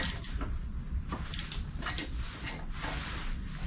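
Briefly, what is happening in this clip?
Metal tools clinking and scraping together: oxygen sensor socket adapters being handled and tried. A series of sharp clinks, some ringing briefly.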